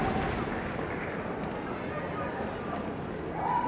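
Kendo bamboo shinai: one sharp clack at the start and a few fainter clacks, over a steady hubbub of voices, with a long drawn-out kiai shout near the end.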